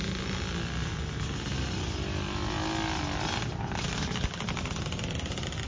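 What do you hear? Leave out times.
Motorcycle engine running, with the revs rising and falling as a sport bike rides off slowly.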